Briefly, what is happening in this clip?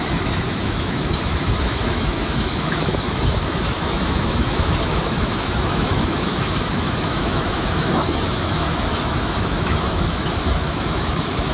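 Hurricane-force wind and driving rain rushing steadily, with heavy wind buffeting on the microphone.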